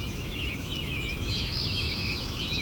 El Polin Spring, Presidio of San Francisco - Dawn Chorus
Dawn chorus at El Polin Spring in the Presidio of San Francisco, an urban national park. I recorded six channels, this sample is from the front stereo pair, MKH 20s on a Jecklin disk with Rycote ball gags.
San Francisco, CA, USA, 8 April 2012, 06:45